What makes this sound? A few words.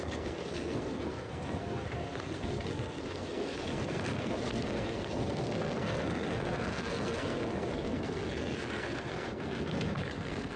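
wind noise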